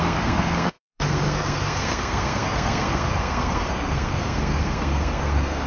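Steady outdoor ambience: a low rumble with a thin, high insect drone above it, broken by a moment of dead silence about a second in.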